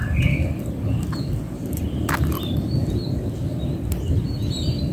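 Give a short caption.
Small birds chirping and calling in short scattered notes over a low, steady outdoor rumble.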